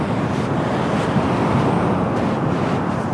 Prainha, Ceará, Brazil - Walking on the beach Prainha
Recording the sound environment of the beach scene from the movie "O que tem na caixa?" directed by Angelica Emilia. Sound recorded by Mapurunga Marina.